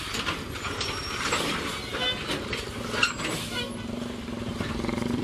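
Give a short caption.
Trail motorcycle engine running under way, repeatedly rising in pitch as it accelerates and dropping back as it shifts gears.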